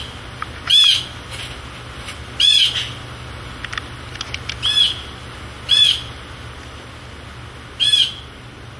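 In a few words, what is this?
blue jay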